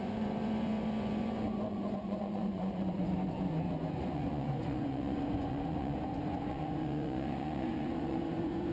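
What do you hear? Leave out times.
In-cabin engine of a BMW Compact race car at racing speed, loud and continuous, its pitch falling as it slows for corners and rising again as it accelerates, several times over.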